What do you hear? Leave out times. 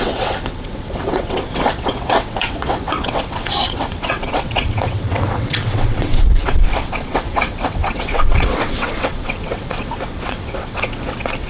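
Close-miked eating: biting and chewing pan-fried shrimp dumplings and rice-cake soup, many small crisp crunches and mouth clicks.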